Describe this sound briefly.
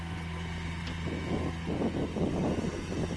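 Diesel engines of a tracked excavator and a farm tractor running steadily while the excavator digs soil and loads it into the tractor's trolley.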